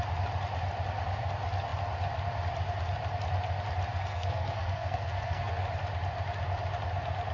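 Model freight train running on the layout: a steady low hum with a steady higher whine over it and faint wheel clicks on the track.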